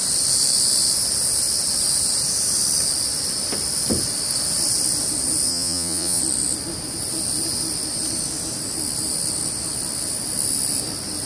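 Steady, high-pitched chorus of insects shrilling, swelling and easing slightly, with two faint clicks about three and a half seconds in.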